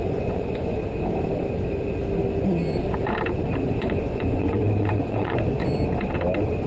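A vehicle running steadily as it drives slowly along, with scattered rattles and knocks from the ride.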